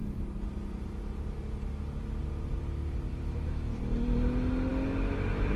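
Turbocharged VW Golf Mk4 R32's 3.2-litre VR6 engine heard from inside the cabin, running at steady revs, then climbing in pitch and getting louder under acceleration from about four seconds in.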